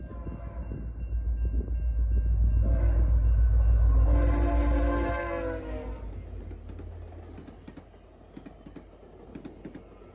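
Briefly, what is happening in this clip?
A passing train at a level crossing.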